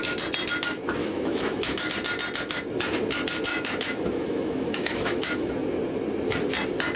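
Hand hammer striking a red-hot steel goosewing axe head on an anvil in quick runs of blows, several a second, the anvil ringing with each strike; the blows thin out for a moment past the middle, then pick up again near the end. A steady low rushing noise runs underneath.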